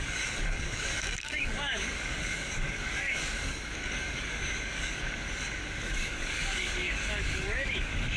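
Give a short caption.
Small motorboat running fast through choppy sea.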